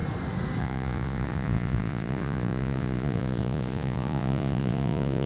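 Steady low engine rumble with a faint hum that grows a little louder about four seconds in.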